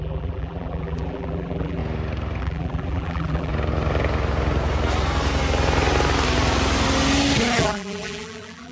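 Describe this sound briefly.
Two rally cars pass flat out, one after the other.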